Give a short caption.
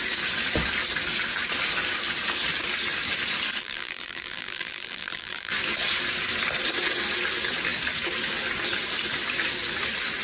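Blacktail venison backstrap frying in a hot skillet.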